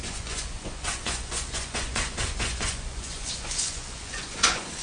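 Oil paintbrush scratching and dabbing against the canvas and paint palette: soft, quick scrapes and taps, several a second, with a sharper knock near the end, over a low steady hum.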